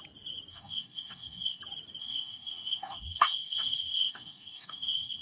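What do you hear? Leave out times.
Crickets and other night insects chirping steadily in two high-pitched bands.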